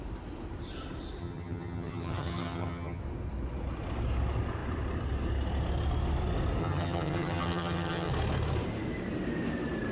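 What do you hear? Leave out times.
Diesel-hauled test train passing: coaches rumbling by.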